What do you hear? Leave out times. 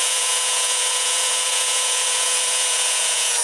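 Electric drill boring a hole through the steel trigger plate of a 330 Conibear trap.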